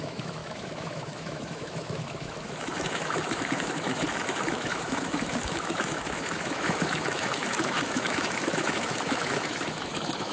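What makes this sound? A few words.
stream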